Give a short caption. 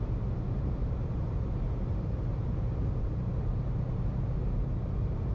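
Cab interior of a truck cruising at highway speed: steady engine drone and tyre road noise with a constant low hum.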